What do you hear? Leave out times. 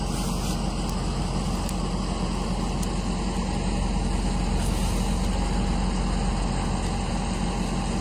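Steady drone of farm machinery engines running, with a faint steady whine on top and no change in speed.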